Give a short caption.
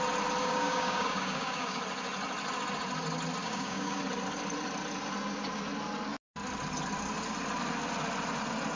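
Farm tractor's diesel engine running steadily under load as it pulls a rear blade through wet soil.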